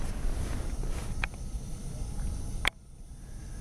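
Steady rushing hiss of a gas camping stove burner heating a kettle. A single sharp click comes near three seconds in, after which the noise is much quieter.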